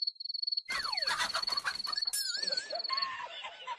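Rapid, even cricket chirping, heard alone at first. After about a second and a half a noisy commotion starts over it, with a sharp knock about two seconds in, and the chirping stops near the end.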